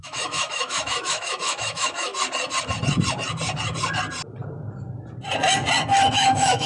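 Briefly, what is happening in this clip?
Hand files rasping on rusty steel pliers in repeated back-and-forth strokes.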